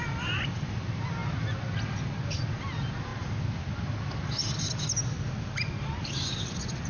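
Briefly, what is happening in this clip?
Birds calling.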